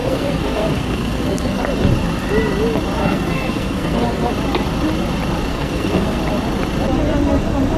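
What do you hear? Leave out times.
Street ambience: indistinct voices of people talking over a steady traffic hum.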